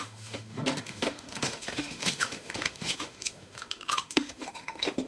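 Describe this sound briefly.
Hard ice chunks crunched between the teeth: rapid, irregular cracks and crunches.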